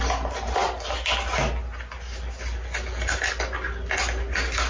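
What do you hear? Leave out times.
Scattered light clicks, taps and rustles of perfume bottles and cardboard perfume boxes being handled and set down, with a few sharper knocks.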